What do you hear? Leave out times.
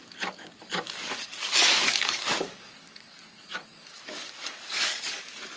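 Scattered light knocks and rustling scrapes as a small wooden jig block is handled against rough-sawn poplar siding boards, with footsteps shifting in dry leaf litter.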